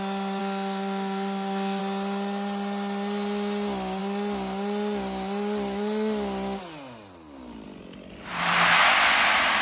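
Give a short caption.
Chainsaw cutting lengthwise along a log to rough out a belly groove, the engine held at a steady high pitch under load.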